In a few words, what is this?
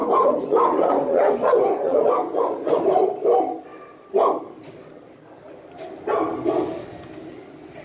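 dog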